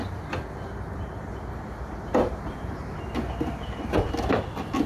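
Scattered small clicks as the top end of a Nissan 370Z's old hatch gas strut is worked off its mount with a flat-blade screwdriver, with one sharper click about two seconds in.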